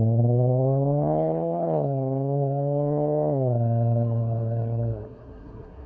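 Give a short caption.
2004 Nissan Maxima's 3.5-litre V6 heard through an RS Type 2.0 N1 cat-back exhaust.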